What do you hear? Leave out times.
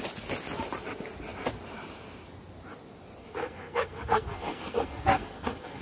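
A black-and-tan shepherd-type dog panting softly.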